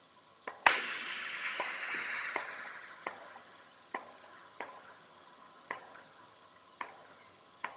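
A single distant rifle shot from a 6.5 Creedmoor about half a second in: one sharp crack followed by a long rolling echo that fades over about three seconds. Faint short clicks follow roughly once a second.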